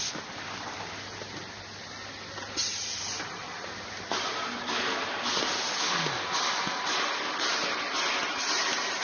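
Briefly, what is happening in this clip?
Automatic measuring-cup filling and foil cup-sealing machine running.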